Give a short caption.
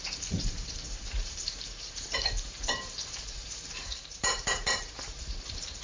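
Courgette-flower fritters frying in hot oil in a pan: a steady sizzling hiss with scattered small crackles.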